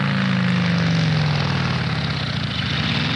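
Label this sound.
engine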